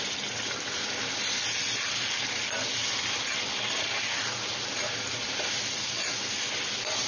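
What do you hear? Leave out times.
Chopped vegetables sizzling in hot oil in a steel kadhai while a steel spoon stirs them, with short clicks and scrapes of the spoon against the pan.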